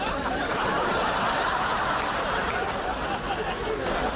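Audience laughter, a steady crowd of many people chuckling and laughing together.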